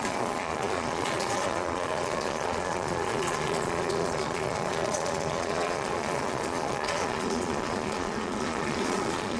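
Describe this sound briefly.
Rain falling on a corrugated metal roof: a dense, steady patter of small ticks with no let-up.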